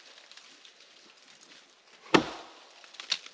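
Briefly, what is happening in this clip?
Axe chopping into a fallen birch trunk.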